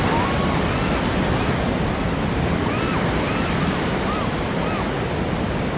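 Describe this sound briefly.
Steady wash of sea surf and wind on the coast.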